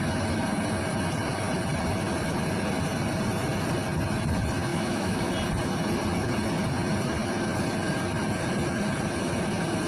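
Steady background noise without speech, with a faint hum running through it.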